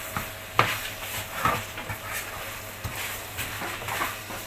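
A spoon knocking and scraping against a frying pan as food is stirred: a handful of short, irregular clicks, the sharpest about half a second in.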